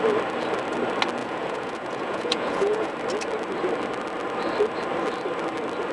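Steady road and tyre noise from a car cruising at highway speed, heard from inside the cabin, with a couple of faint clicks.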